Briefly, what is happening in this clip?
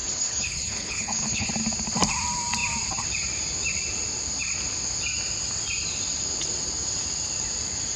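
Forest insects droning steadily at a high pitch.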